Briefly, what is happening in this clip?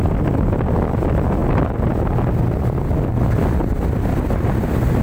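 Steady wind rushing over the microphone of a center-console speedboat running fast, with the noise of the boat's engines and water spray blended in under it.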